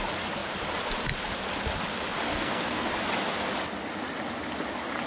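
Shallow mountain stream running over rocks, with spring water spilling from a rock wall: a steady rush of water, with one small click about a second in.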